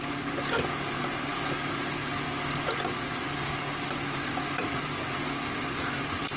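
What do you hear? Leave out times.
Scattered sharp metal clicks and taps as small carburetor parts and a screwdriver are handled and set down on an aluminum carburetor body and steel bench top, over a steady faint hum.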